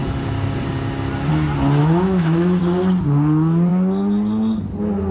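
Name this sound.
car engine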